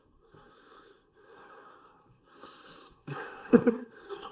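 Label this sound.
breathing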